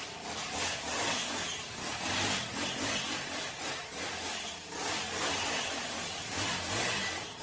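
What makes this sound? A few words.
go-kart engine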